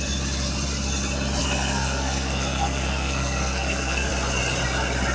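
Kubota L5018 tractor's diesel engine running at a steady speed while it works the mud, a low even drone.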